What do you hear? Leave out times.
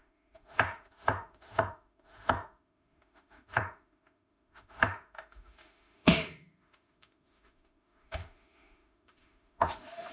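Kitchen knife chopping garlic cloves on a wooden cutting board.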